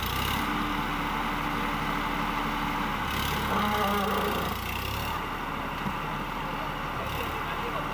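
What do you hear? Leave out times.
Standard 345 tractor's diesel engine running hard under load while bogged in mud.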